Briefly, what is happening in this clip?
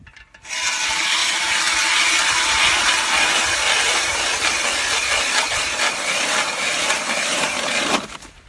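Ice auger boring a fishing hole through lake ice.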